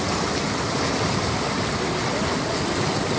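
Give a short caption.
Air rushing over the microphone during a fast descent, a loud, steady hiss.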